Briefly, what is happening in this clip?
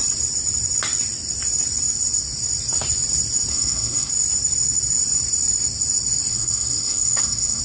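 Forest insects chirring in a steady high-pitched drone, with a few faint scattered clicks and taps.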